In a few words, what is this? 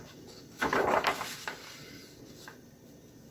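paper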